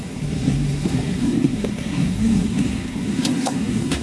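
A car engine heard from inside the cabin, running at low speed with a steady low hum that wavers slightly in pitch as the car rolls forward. A couple of light clicks come about three and a half seconds in.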